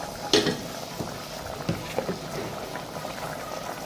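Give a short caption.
Tomato sauce with potato chunks bubbling as it simmers in a stainless steel pot.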